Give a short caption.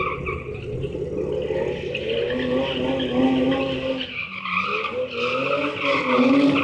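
Competition car engine being driven hard through a slalom course, revving up and dropping back again and again, with tyre skidding.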